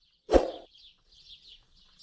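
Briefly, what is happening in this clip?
Steady high chirping from wildlife.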